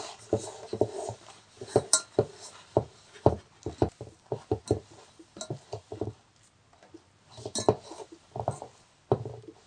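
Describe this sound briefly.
Metal spatula spreading whipped cream over a cake: soft wet scrapes and smears with irregular light clicks and taps.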